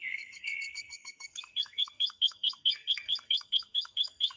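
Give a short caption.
White-headed munia chirping.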